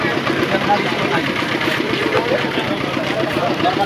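Busy market crowd: many voices chattering at once over a steady low hum, with no single sound standing out.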